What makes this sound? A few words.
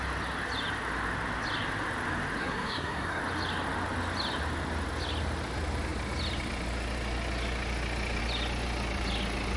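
bird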